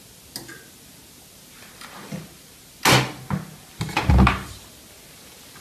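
Front-loading washing machine door being opened: a loud sharp click of the door latch letting go about three seconds in, followed by a few knocks and low clunks as the porthole door swings open. A small click about half a second in comes before it.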